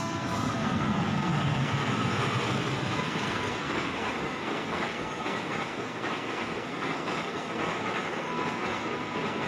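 KAI long-distance passenger train running past on the adjacent track: a loud, steady rolling rumble and clatter of wheels on rail, with faint thin wheel-squeal tones.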